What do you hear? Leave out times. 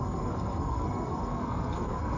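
Steady low rumble and hiss of background noise with a faint high steady whine over it and a couple of tiny ticks; no distinct event stands out.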